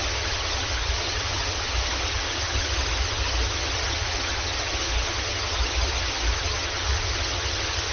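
Loud, steady hiss like static or white noise, with a low rumble underneath, unchanging throughout; no separate sounds stand out above it.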